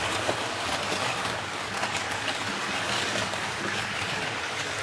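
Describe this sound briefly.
00 gauge model trains running on the layout's track: a steady hissing rattle of wheels on rail.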